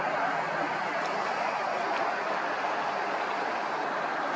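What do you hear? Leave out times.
Road traffic noise.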